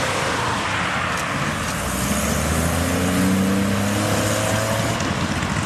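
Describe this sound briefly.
Custom cars and hot rods pulling away one after another, their engines revving up and falling back as each accelerates past.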